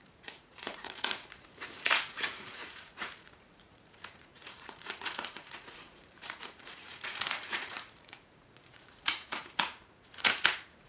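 Styrofoam packing sheets scraping and squeaking as they are cut and pried apart with a blade, in irregular scratchy bursts. The loudest bursts come near the end.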